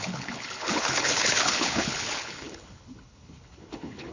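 Water splashing hard at the surface beside the boat as a hooked fish thrashes on the line: a burst of splashing that builds over the first second, is loudest about one and a half seconds in, and dies away by about halfway through.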